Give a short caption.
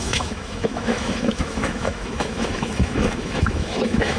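Horses moving about on dry ground.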